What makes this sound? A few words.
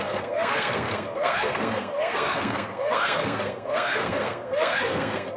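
car engine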